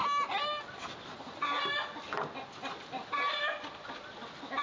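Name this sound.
poultry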